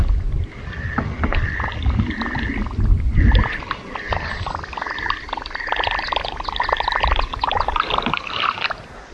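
Kayak paddling: water splashing and dripping off the paddle blade in dense little patters, loudest from about four to nine seconds in, with a low rumble early on. A short high note repeats about twice a second through most of it.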